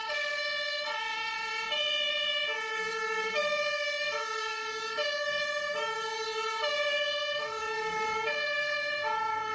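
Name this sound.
siren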